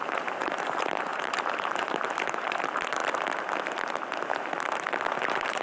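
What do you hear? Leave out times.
Heavy rain falling into shallow floodwater on a street, a dense, continuous patter of drops striking the water.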